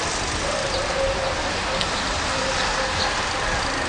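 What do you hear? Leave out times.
Steady street background noise: a low rumble of traffic with a faint wavering hum.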